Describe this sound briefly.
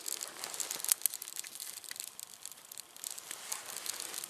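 Small campfire of dry kindling and sticks crackling, with frequent sharp pops and rustling swells now and then.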